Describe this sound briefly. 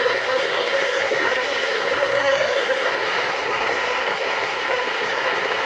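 UNIKARA ionic hair dryer running steadily with its Ocean Wave diffuser fitted: an even rush of air with a constant motor whine.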